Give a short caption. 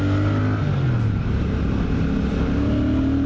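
Royal Enfield Shotgun 650's parallel-twin engine, heard from the saddle through its stock mufflers, pulling hard under acceleration.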